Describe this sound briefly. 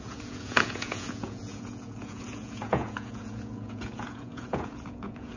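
Dry cornmeal mix pattering as it is poured and shaken from its bag into a plastic mixing bowl, with the bag rustling and a few sharp taps.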